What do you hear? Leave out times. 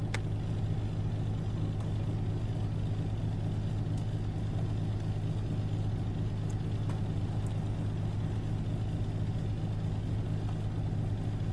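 Isuzu Erga Mio city bus's diesel engine idling steadily with the bus standing still, heard from inside the passenger cabin as a constant low hum.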